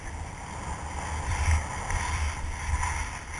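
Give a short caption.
Wind buffeting the microphone with a low rumble while skis scrape and hiss across firm snow, the scraping swelling and fading with each turn.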